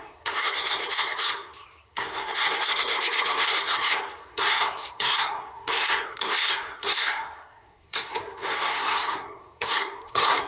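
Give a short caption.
A metal spatula scraping the steel top of a Blackstone gas griddle to clean off cooked-on residue. It is a long run of rasping strokes, some long and some short and quick, with a ringing note running under them.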